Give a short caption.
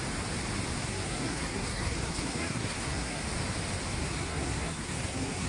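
Large waterfall rushing steadily, a dense even roar of falling water.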